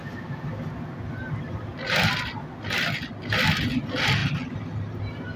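Highlead industrial sewing machine stitching in short runs, about five brief bursts, over a steady low motor hum.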